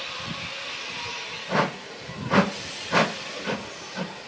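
Ivatt Class 2MT steam locomotive 46447 hissing steam, then starting away with six exhaust chuffs that come quicker and grow fainter.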